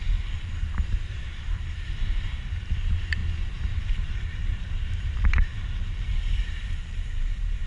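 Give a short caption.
Rattle of a handlebar-mounted camera and wind on the microphone as a mountain bike rolls fast down a tarmac road: a steady low rumble with a few sharp knocks.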